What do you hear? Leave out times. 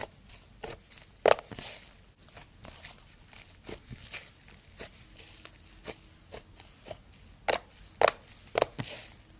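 Slime being pressed, stretched and squeezed by hand, making wet crackles and sharp clicking pops.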